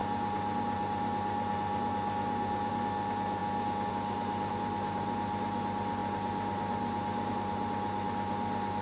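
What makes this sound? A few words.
lathe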